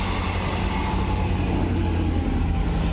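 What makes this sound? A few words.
train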